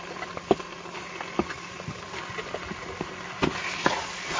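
Marinated chicken pieces going into a pan of hot curry masala: scattered soft knocks and plops as the pieces land, over a light sizzle that grows a little near the end.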